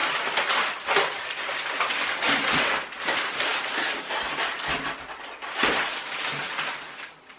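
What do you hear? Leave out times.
Clear plastic wrapping and polystyrene packing being pulled off a washing machine: continuous rustling and crinkling with scrapes and light knocks.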